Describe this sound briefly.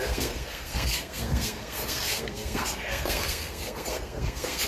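Footsteps walking on a tarmac path, an irregular run of scuffs and taps with a few louder knocks.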